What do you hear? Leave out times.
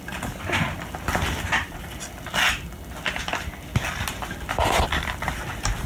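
Paper envelopes being torn open and handled, a series of short, irregular rips and rustles.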